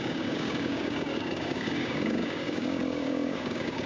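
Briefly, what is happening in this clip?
Dirt bike engine heard from on the bike, revving up and down with the throttle while riding a rough trail.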